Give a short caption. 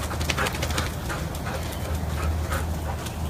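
A dog moving about, faint, with light irregular ticks of its steps over a steady low hum.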